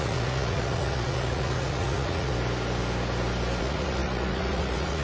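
Steady hiss of a gas torch flame shrinking a heat-shrink stress control tube, with a steady electrical hum underneath.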